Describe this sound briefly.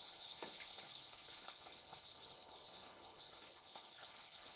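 A kitten meows briefly.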